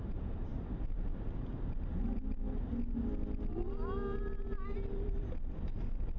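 Steady low road rumble inside a moving car's cabin. From about one and a half seconds in, a faint held tune rises in the middle and stops near the end.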